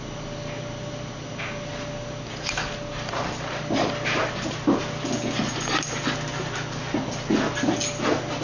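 Dogs, a beagle and a small black dog, whimpering and yipping in short bursts while they play, with scattered clicks and jingles. It starts with a sharp click about two and a half seconds in, after a quiet opening.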